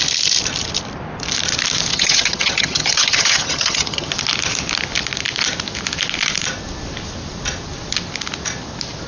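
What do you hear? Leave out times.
Foil wrapping crinkling and rustling as hands unfold a small gift packet.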